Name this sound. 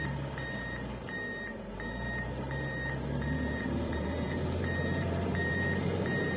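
reversing alarm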